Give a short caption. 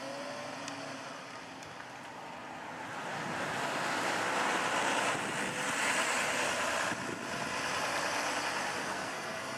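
NS double-deck electric train passing close at speed.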